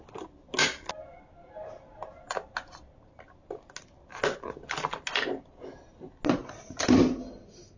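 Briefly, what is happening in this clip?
Hard plastic pencil case being handled: scattered clicks, taps and knocks as its parts are opened and pencils are taken out.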